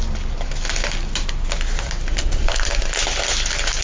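Small clear plastic bags of diamond painting drills crinkling as they are handled and turned over, with a denser burst of crinkling about three seconds in.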